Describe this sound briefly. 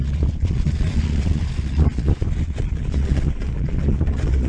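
Wind buffeting the microphone of a mountain bike descending a trail, over tyres rolling and crunching on dry leaves and rocks, with frequent small knocks and rattles from the bike.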